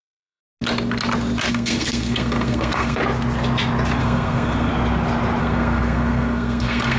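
Silence for about a second, then a steady low room hum with scattered clicks and knocks, heaviest near the start and again near the end.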